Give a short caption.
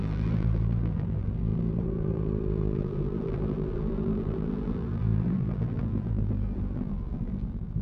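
Motorcycle engine running steadily while under way, under a haze of wind and road noise.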